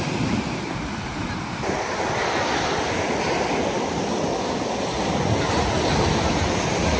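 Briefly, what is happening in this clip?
Sea waves breaking and washing up onto a sandy beach.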